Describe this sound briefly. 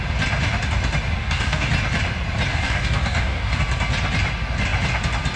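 Passenger train hauled by a TEP70 diesel locomotive running past, its carriages' wheels clicking over the rail joints over a steady low rumble.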